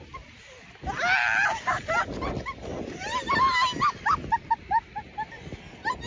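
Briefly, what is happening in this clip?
Women laughing hard.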